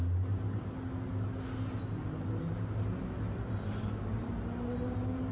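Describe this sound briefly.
MTR first-generation M-train (Tsuen Wan Line) pulling away from a platform.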